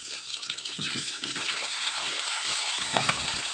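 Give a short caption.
Batter-coated chicken tikka pieces deep-frying in hot oil: a steady sizzle with fine crackles throughout, and a few soft low thumps.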